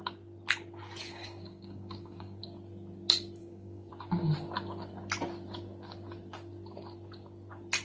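Chewing a mouthful of salmon and chuka seaweed salad: soft, wet mouth smacks and small crunches at irregular spacing, over a faint steady hum.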